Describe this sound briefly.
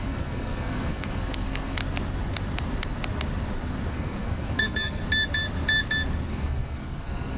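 Car driving at road speed, heard from inside the cabin: a steady low rumble of engine and tyres.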